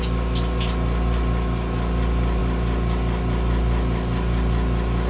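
Steady low mechanical hum from a running appliance, with a few light clicks in the first second as a plastic measuring spoon is handled.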